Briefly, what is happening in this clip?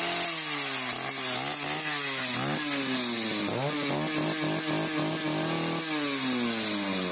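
Two-stroke chainsaw engines revved over and over at no load, the pitch climbing and falling with each blip of the throttle.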